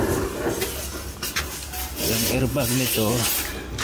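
Irregular rubbing and scraping noises, with a brief stretch of a man's voice from a little after two seconds in.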